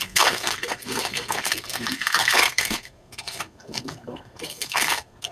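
Foil wrapper of a Panini Mosaic football card pack being torn open and crinkled by hand, in several short bursts.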